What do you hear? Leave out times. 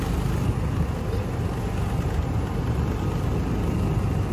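Steady low rumble of a vehicle in motion, with no distinct events.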